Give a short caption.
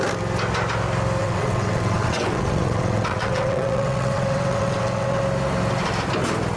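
Engine-driven hydraulic vertical log splitter running steadily, its hum dipping briefly in pitch a few times, with scattered knocks and cracks as logs are split and handled.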